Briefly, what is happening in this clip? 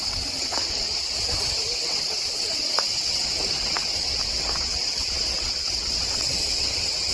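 Steady high-pitched chorus of insects over a low rumble.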